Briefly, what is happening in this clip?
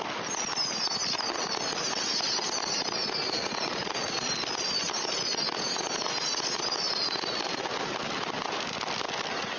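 A fireworks display going off continuously with dense, loud crackling and popping.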